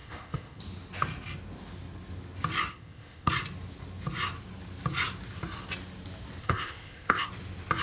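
Kitchen knife slicing a cucumber on a wooden cutting board: about eight separate cuts at uneven intervals, each a short knock of the blade through the cucumber onto the board, over a steady low hum.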